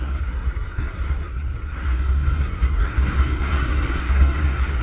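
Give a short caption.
Wind buffeting a GoPro action camera's microphone while moving downhill, a heavy steady rumble, with a constant hiss of sliding over snow underneath.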